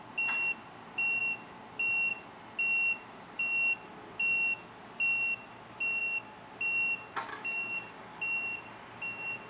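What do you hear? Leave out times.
Claas Lexion 550 combine harvester running steadily.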